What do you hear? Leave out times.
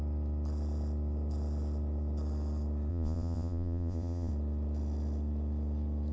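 Eight-box DJ bass speaker stack playing one loud, steady, deep bass tone with a buzzy edge of overtones; it cuts in abruptly.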